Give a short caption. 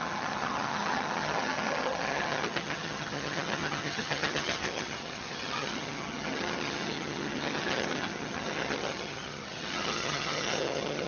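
A train approaching and passing close by.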